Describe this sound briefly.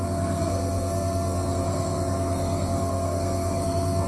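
Dr Trust compressor nebulizer running, a steady electric hum and buzz from its air compressor while it turns the medicine into mist.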